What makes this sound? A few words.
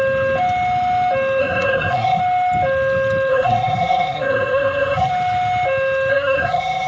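crossing alarm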